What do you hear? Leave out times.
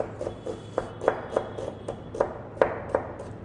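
Chef's knife chopping a red onion on a plastic cutting board.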